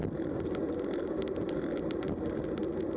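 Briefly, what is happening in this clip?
Road bike rolling fast on asphalt at about 38 km/h, heard from a camera mounted on the bike: a steady rush of tyre and wind noise with small clicks and knocks from bumps in the road.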